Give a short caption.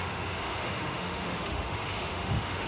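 Cat 320E hydraulic excavator working, its diesel engine running steadily under load as it swings and digs sand. A few dull knocks.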